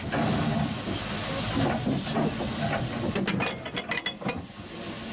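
Steady hiss of steam from a standing Jung-built 1945 steam tender locomotive. A quick run of sharp clicks comes a little past halfway.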